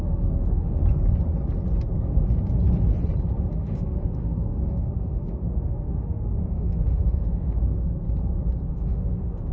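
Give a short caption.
Steady engine and road rumble of a moving vehicle, heard from on board, with a faint steady hum above it.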